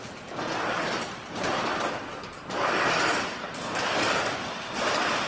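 Wheeled steel tripod wing stand being shifted across a concrete floor, making a rolling, scraping noise that comes in about five pushes, each under a second long and roughly a second apart.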